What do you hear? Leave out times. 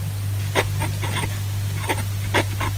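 Glass dip pen's glass nib scratching across paper as words are handwritten, in short strokes that come in quick clusters, over a steady low hum.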